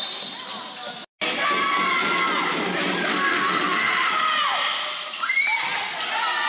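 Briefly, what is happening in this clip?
Basketball game in a gymnasium: a ball being dribbled, players and spectators calling out, and three short, shrill referee whistle blasts spread through the play.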